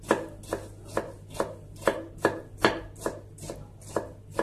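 Kitchen knife chopping a peeled cucumber into small cubes on a wooden cutting board, a steady run of sharp cuts at about two or three a second.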